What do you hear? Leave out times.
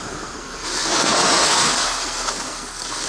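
Soft water washing and splashing.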